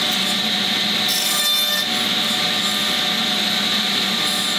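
Table saw running steadily with a single standard blade cutting a shallow, non-through pass across the end of a pine board: one of several side-by-side passes that nibble out a rabbet.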